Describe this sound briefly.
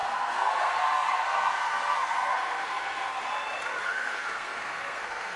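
Audience applauding, with voices calling out over the clapping.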